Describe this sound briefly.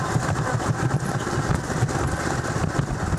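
Small tractor's engine running close up with a rapid, even pulsing as the tractor creeps along at a crawl.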